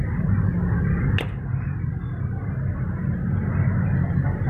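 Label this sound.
noise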